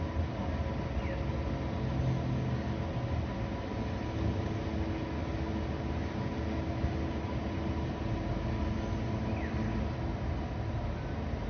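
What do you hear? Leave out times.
Diesel engine of a truck-mounted crane lorry running steadily to power the crane, a constant low hum with tones that shift up and down in pitch now and then as the crane works a hanging bulk bag.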